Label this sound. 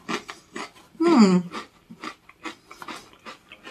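chewing chips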